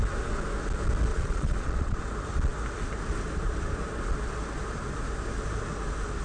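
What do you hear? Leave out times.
Steady road noise inside a car driving on a wet road: a continuous low rumble of engine and tyres with some wind.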